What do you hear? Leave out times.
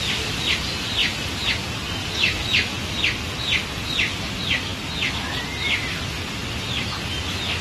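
Young chicks peeping.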